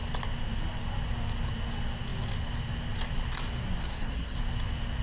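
Scissors snipping through green cardstock, cutting out stamped leaf shapes: a string of short, irregular snips, the sharpest about three and a half seconds in.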